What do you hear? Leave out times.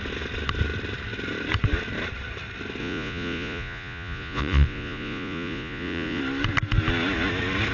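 Dirt bike engine running hard as it is ridden round a motocross track.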